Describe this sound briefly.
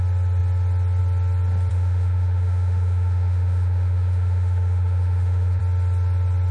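Steady low hum with several fainter steady whining tones above it, unchanging throughout: a laptop's cooling fan picked up by the laptop's own built-in microphone.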